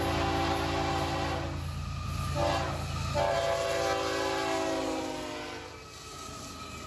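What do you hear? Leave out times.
Florida East Coast Railway GE ES44C4 diesel locomotives sounding the train horn in several blasts for a grade crossing over the engines' low rumble.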